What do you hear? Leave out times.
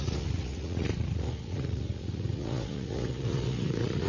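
Trail motorcycle engine revving up and easing off as it rides a rough track.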